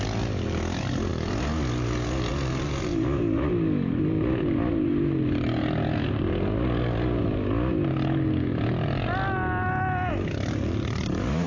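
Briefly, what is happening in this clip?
Racing vehicle's engine running hard, its pitch rising and falling continually as it revs up and eases off.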